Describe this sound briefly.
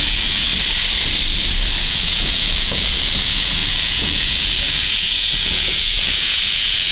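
Steam locomotive 4936 'Kinlet Hall', a GWR Hall-class 4-6-0, letting off a lot of steam in a loud, steady hiss as it leaves, with a low rumble underneath.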